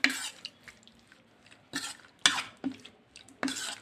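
A steel spoon stirring raw prawns coated in ginger-garlic paste in a bowl: about five separate short scrapes and clicks of the spoon against the bowl.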